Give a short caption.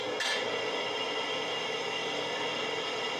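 Bachmann Class 70 model's DCC sound decoder playing a Class 70 diesel engine idling through its EM1 speaker.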